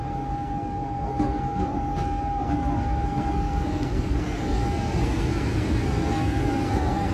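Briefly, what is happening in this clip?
M62-class diesel locomotive approaching and drawing closer, its engine rumble growing steadily louder, with a steady high whine held throughout.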